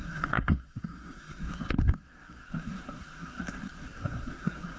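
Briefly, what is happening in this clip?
Uneven low rumble of wind and handling noise on a head-mounted camera's microphone.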